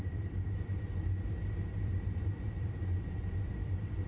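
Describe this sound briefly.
Steady low rumble of simulated Boeing 737-800 engine and airflow noise from a full flight simulator's cockpit sound system, with a thin constant high whine over it.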